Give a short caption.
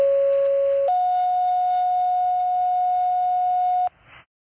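Two-tone fire dispatch page heard over a radio scanner, between bursts of radio hiss.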